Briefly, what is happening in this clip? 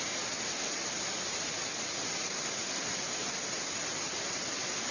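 Loud, steady rush of white water from the Chalakudy River's rapids at Vazhachal Falls, running high and pouring over rocks.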